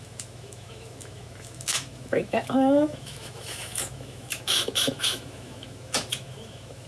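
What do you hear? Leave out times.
Close-up eating sounds of crab legs: scattered sharp clicks and snaps as the shell sections are handled and the meat is pulled out and sucked from them.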